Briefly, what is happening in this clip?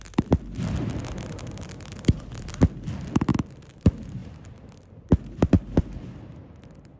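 Believe "Bigfoot" 25-shot salute cake firework firing: about ten sharp bangs of shells bursting overhead, in irregular clusters, with a dense noisy wash between them.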